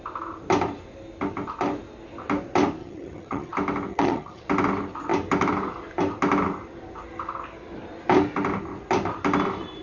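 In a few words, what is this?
spatula stirring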